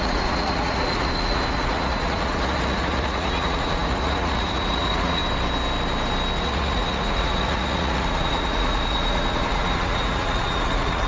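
Boat engine running steadily and loudly, with a thin high whine that slowly drops a little in pitch.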